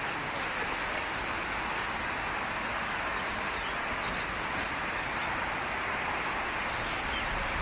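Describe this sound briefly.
Steady outdoor ambient noise.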